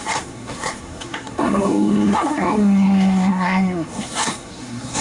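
A dog growling low and steady over its bowl of ice cream, one held growl of about two and a half seconds in the middle, with a few short clicks from the bowl around it.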